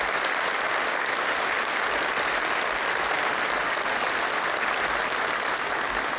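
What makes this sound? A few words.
applause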